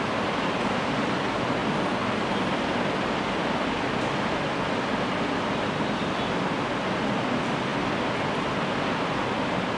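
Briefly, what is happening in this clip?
Steady, even hiss of background noise with no distinct knocks, clicks or voices.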